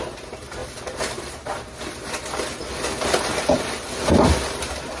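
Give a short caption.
Rustling and light knocks of plastic bags and items being packed into a cardboard box.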